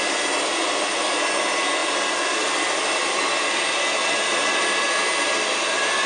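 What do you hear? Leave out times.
Miele Scout RX3 robot vacuum cleaner running over carpet.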